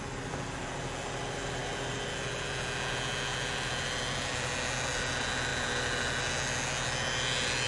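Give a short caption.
XCMG QY30K truck crane's diesel engine running steadily, slowly getting louder.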